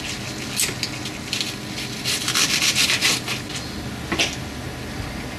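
Kitchen knife chopping red onion on a plastic chopping board: a quick run of cuts about two to three seconds in, with single sharp knocks about half a second in and about four seconds in.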